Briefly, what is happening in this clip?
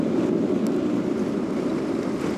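Jet airliner cabin noise.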